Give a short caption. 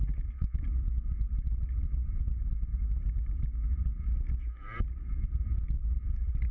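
Steady loud rumble of wind and trail noise on a camera riding a mountain bike fast down a rough dirt forest trail.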